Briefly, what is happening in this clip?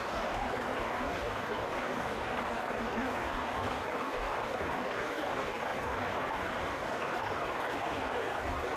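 Shallow river running over rocks in a riffle: a steady rush and babble of water.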